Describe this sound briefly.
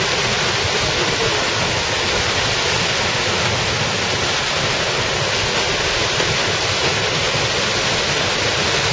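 Mountain stream rushing over granite cascades, a steady hiss of white water.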